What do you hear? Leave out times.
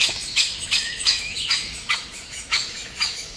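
Great spotted woodpecker nest: dense, high chattering calls of the birds at the nest hole.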